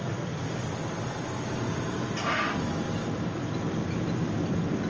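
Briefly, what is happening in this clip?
Steady engine and tyre noise of a vehicle driving at road speed, heard from inside the cabin as a low rumble.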